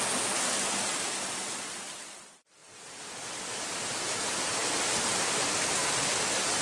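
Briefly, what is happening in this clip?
Steady rush of a mountain stream tumbling through a narrow rock gorge.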